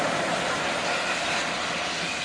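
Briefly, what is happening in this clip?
LNER A3 steam locomotive Flying Scotsman and its support coach passing at moderate speed, with wheels clattering over the rails and steam hissing.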